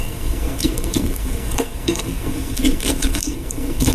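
Stickers crinkling and crackling as they are handled and worked with a hand tool on a water bottle: irregular sharp clicks and rustles, several a second.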